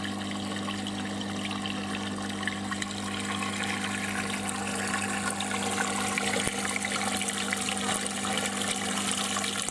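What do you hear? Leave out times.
Steady electric hum of the oil separator plant's pump motor, with oily water running and splashing through the separator tank.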